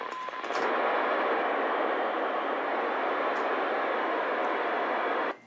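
FM two-way radio static: a loud, steady hiss from the VHF transceiver as it receives the repeater's signal, cutting off abruptly near the end as the signal drops and the squelch closes.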